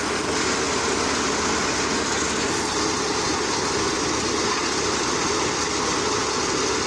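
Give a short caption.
Tractor-powered thresher threshing mustard, a loud, steady mechanical noise from the engine and the machine running under load, with no break.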